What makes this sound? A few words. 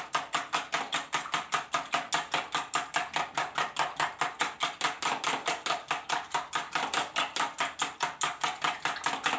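egg beating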